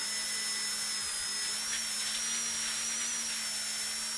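Rally car engine held at high revs, heard from inside the cabin, its note creeping slowly higher as the car accelerates along a straight, over a steady rush of tyre and gravel noise.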